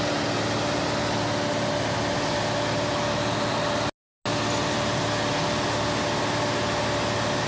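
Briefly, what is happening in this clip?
Wood chipper's engine running steadily.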